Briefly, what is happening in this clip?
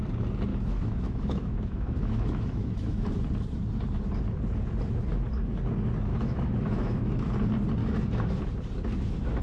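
Front-load garbage truck's engine running.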